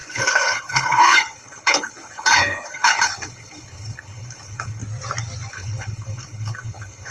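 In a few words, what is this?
cooking pot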